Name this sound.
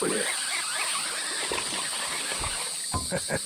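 insects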